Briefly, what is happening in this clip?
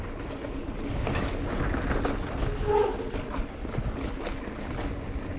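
Wind buffeting the microphone and a mountain bike rattling and knocking over a rough trail at speed.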